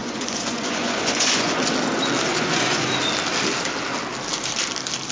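Cling film and thin plastic bag wrapping crinkling and rustling as it is pulled apart by hand.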